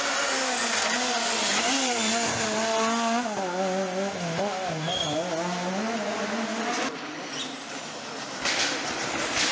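Rally cars at speed on a tarmac special stage. A car's engine revs rise and fall through gear changes over the first seven seconds. The sound then cuts abruptly, and another rally car is heard coming near the end.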